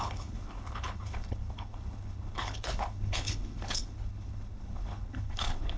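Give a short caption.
Clicks, scrapes and small rattles of a 3D-printed plastic puzzle box being handled, its pins and buttons pushed, pulled and turned, coming in scattered bursts with gaps between.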